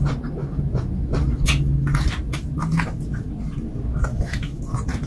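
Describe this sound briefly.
Chewing and wet mouth sounds of eating starch and egusi soup by hand: irregular soft clicks and lip smacks, over a low steady hum.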